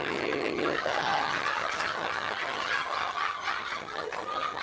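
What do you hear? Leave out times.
A crowd laughing and chuckling continuously, many voices overlapping.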